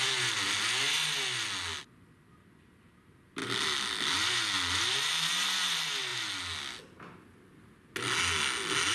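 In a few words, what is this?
oscillating multi-tool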